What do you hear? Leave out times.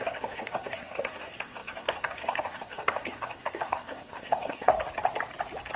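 A small clip-top glass jar of water-based clear gloss and powdered food colouring shaken by hand to mix the colour in.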